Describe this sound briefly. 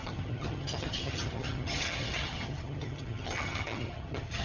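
Metal tongs and a ladle clinking and clanking against stainless-steel pots, trays and bowls.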